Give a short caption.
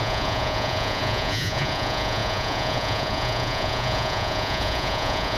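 Steady cockpit noise of a Boeing 737 on short final after minimums: a constant rush of airflow with the hum of the engines at approach power.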